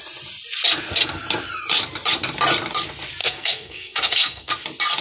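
Spatula scraping and clattering against a metal kadai as fried Maggi noodles and chopped vegetables are stirred and mixed, in irregular strokes with a short pause about half a second in.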